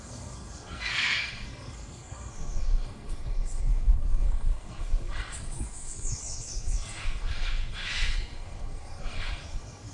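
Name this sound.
birds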